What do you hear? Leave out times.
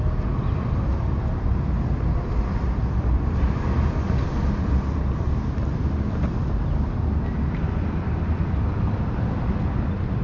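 City street traffic.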